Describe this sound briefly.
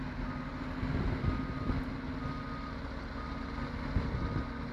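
Backhoe loader's diesel engine running hard under load while a reversing alarm beeps over it in short, evenly spaced pips.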